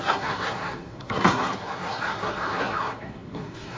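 Plastic spatula stirring and scraping runny scrambled egg with nopales in a nonstick frying pan, in irregular strokes, with one sharper knock against the pan about one and a half seconds in.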